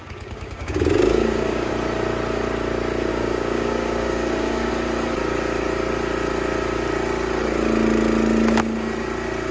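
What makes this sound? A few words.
log splitter engine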